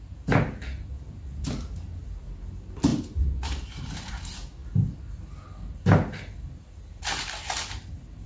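Small kitchen knife cutting cherry tomatoes on a wooden cutting board: about eight irregular, sharp taps as the blade goes through and meets the board, a few of them drawn out into short scraping strokes.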